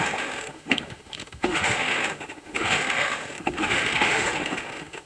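Hero Honda Splendor single-cylinder engine being cranked over in repeated start attempts of about a second each, with short pauses between them. It is being tried on hand sanitizer fed into the air intake in place of its fuel.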